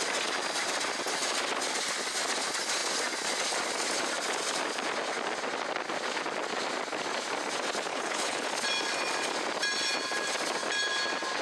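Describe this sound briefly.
Pere Marquette 1225, a 2-8-4 Berkshire steam locomotive, running hard past with a steady loud rush of exhaust and running gear.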